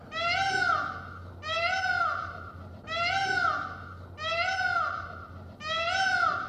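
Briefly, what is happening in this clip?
Kitten meowing repeatedly.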